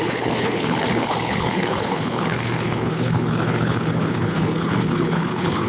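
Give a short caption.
Supercharged V8s of two doorslammer drag cars idling steadily as they creep toward the starting line, including the blower-topped engine of a 1967 Nova-bodied car.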